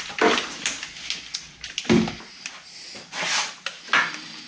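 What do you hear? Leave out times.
Irregular clicks, clinks and knocks of plastic and metal parts being pulled off and set down as the top of a BMW N20 four-cylinder engine is taken apart by hand.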